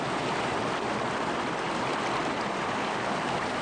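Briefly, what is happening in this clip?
Shallow rocky stream flowing: a steady rush of running water.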